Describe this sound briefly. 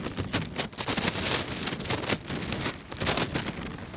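Wind buffeting the microphone: a loud, gusty rumble that rises and falls without letting up.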